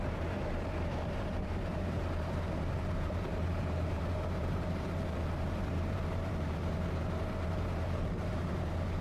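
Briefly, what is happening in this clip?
Steady low drone of a truck's engine and tyres at highway speed, heard from inside the cab, with a faint steady whine above it.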